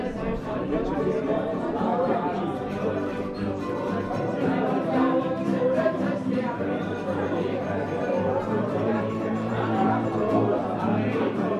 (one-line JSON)
{"title": "Bratislava, Drevená dedina - Trampský večer - Tramp evening", "date": "2014-03-05 19:42:00", "description": "Every wednesday evening Bratislava‘s Tramps are gathering in some of the few remaining long standing pubs to celebrate their tradition, drinking and singing together.", "latitude": "48.16", "longitude": "17.11", "timezone": "Europe/Bratislava"}